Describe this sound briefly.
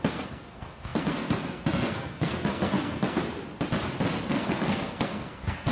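Aerial firework shells bursting in a rapid barrage.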